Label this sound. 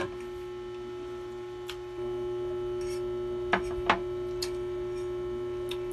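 hum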